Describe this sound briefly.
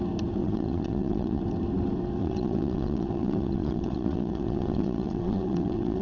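Steady wind buffeting on a moving microphone over a low rumble.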